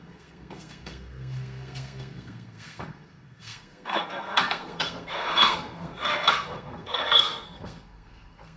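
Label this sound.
loom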